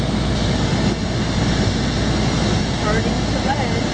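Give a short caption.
Loud, steady in-cockpit drone of a SportCruiser light-sport aircraft's piston engine and propeller with wind noise, heard from the cabin on approach.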